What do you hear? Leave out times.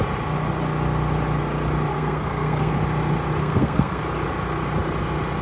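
Large barn ventilation fans running with a steady mechanical hum and a constant tone.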